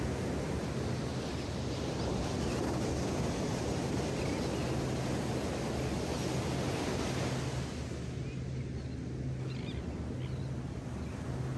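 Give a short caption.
Surf breaking on a sandy beach, with wind on the microphone.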